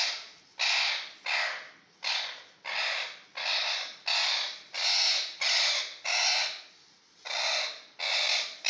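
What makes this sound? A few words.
parrot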